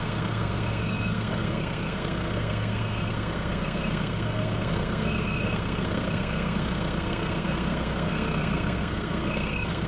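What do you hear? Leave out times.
A TYM T654 compact tractor's diesel engine running, heard up close from the tractor.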